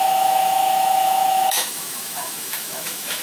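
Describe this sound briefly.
Electric fan motor.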